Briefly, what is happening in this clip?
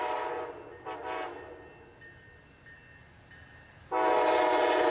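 Amtrak passenger train's Siemens Charger locomotive sounding its horn.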